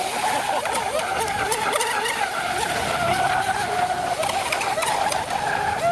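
Two-stroke petrol engine of an RC racing boat running at high revs as the boat speeds across the water, its high whine wavering slightly in pitch.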